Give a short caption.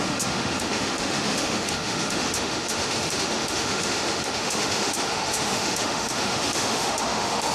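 Freight cars of a Canadian Pacific manifest train rolling past at close range.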